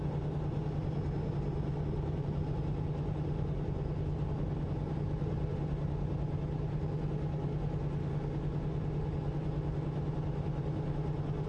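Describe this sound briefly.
Semi truck's diesel engine running steadily at highway cruising speed, heard from inside the cab: a constant low hum over road noise.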